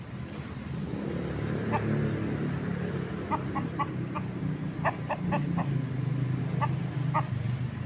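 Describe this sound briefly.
Rooster clucking in short quick runs of notes again and again.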